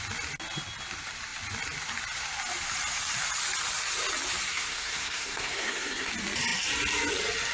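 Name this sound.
rushing water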